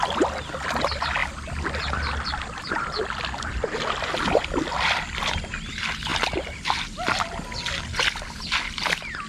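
Irregular splashing and sloshing in shallow muddy water as a hooked snakehead is dragged in on the line and the angler wades ashore.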